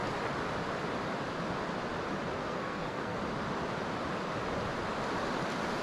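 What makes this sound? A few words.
river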